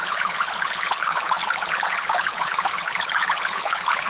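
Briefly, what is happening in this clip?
Steady trickling of running water, like a stream, continuing evenly throughout.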